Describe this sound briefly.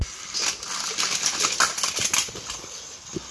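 Plastic toy trains clicking and clattering.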